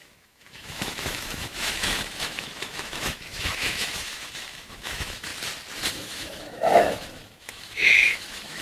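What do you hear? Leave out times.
Stray puppies scuffling and rustling right against the microphone.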